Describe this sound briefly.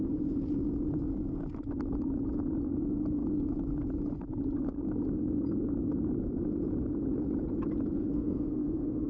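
Steady rumble of wind and road vibration on the microphone of a camera riding on a moving bicycle, with scattered small clicks and rattles.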